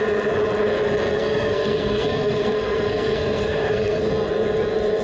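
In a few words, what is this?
outboard engine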